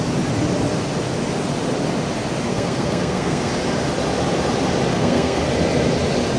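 Heritage passenger train rolling past as a steady rumble of carriage wheels on the track, then the trailing 42 class diesel-electric locomotive 42105 going by about three and a half seconds in.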